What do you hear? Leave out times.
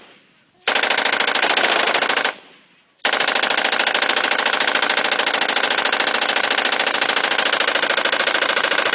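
Belt-fed machine gun on a tripod firing about fifteen short bursts of automatic fire.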